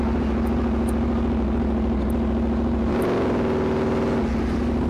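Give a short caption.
Aprilia RSV4 Factory's V4 engine through an SC-Project CRT exhaust, running loud at low, steady revs.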